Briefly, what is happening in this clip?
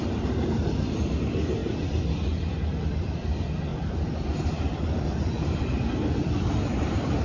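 CP Rail double-stack container freight cars rolling past close by: a steady, low-weighted noise of steel wheels running on the rails.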